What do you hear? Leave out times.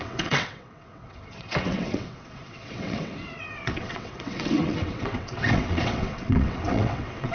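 Domestic cat meowing.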